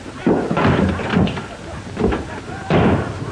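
A run of thumps and knocks from a scuffle, then one loud slam about two and a half seconds in.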